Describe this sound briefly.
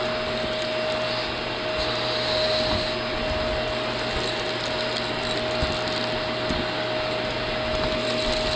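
Shark Navigator upright vacuum cleaner running steadily with a constant motor whine, pushed over rug and wooden floor.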